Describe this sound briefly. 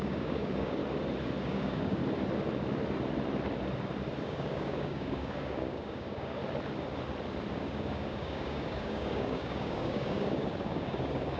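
A CH-149 Cormorant helicopter's rotors and three turboshaft engines running as it hovers and sets down.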